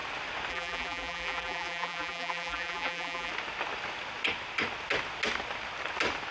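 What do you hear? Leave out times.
Steady heavy rain falling, with runs of sharp knocking strikes from construction work on wood.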